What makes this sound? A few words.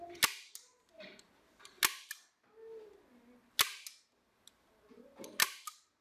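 staple gun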